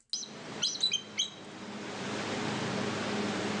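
Recorded bald eagle call played back: a quick run of four or five short, high, chittery notes about a second in, followed by a faint steady hiss of the recording.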